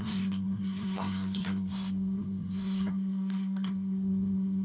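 A steady low humming tone, with a few faint clicks; a second, higher steady tone joins about four seconds in.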